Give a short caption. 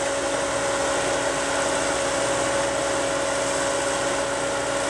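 Tractor engine running at a steady speed, with a steady whining tone over it.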